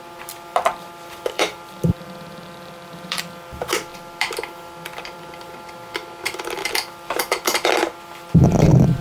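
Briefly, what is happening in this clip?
Plywood cabinet door and its wooden crank-and-linkage locking mechanism being worked by hand: sharp wooden clicks and knocks at irregular intervals.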